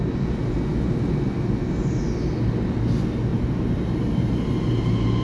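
EMU3000 electric multiple unit starting to pull out of an underground station platform: a steady low rumble, with a brief falling whistle-like tone about two seconds in and a click a second later. Near the end, steady motor-whine tones set in as the train gets under way.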